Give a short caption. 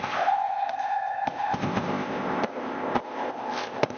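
Aerial fireworks display: a dense, continuous run of bangs and crackles from shells bursting.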